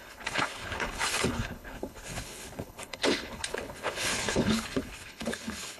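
Paper target being spread over a wooden board and fastened with a hand stapler: paper rustling and a series of sharp stapler snaps, the loudest about three seconds in.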